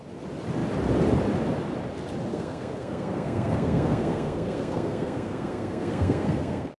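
Ocean surf washing: a steady rush that swells and eases, cutting off abruptly near the end.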